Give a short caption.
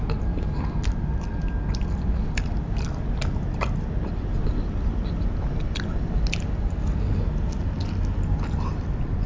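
Close-up mouth sounds of a person biting and chewing coconut-braised pork ribs and rice, with frequent sharp clicks and smacks. Faint rising-and-falling whines come and go behind it.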